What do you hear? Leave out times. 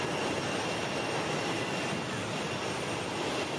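Jet airliner engines running: a steady noise with a high-pitched whine on top.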